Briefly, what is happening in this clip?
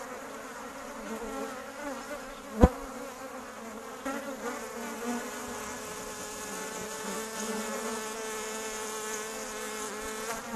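Honeybees buzzing close by as they land, take off and hover around a drinking spot.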